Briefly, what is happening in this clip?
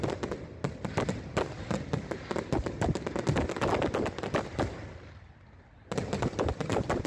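Aerial fireworks display: a dense, continuous barrage of shell bursts and crackling.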